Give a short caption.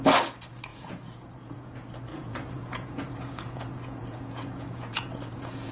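A dog barking a few times.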